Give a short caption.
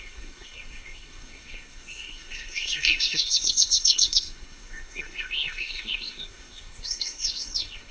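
Several songbirds singing.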